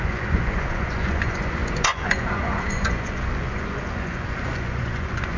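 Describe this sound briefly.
Hand-tool work on a car engine: a few sharp metal clicks.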